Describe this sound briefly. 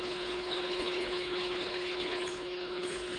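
Drill press running with a steady hum, drilling a quarter-inch tap-drill hole through steel square tube without cutting fluid.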